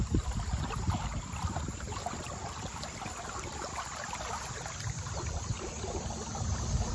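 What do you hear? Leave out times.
Wind buffeting the microphone over water and paddling noise from an inflatable kayak moving along a river, in uneven swells.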